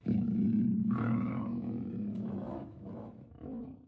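Lion roaring, the MGM studio logo roar: one long roar, then two shorter, quieter ones.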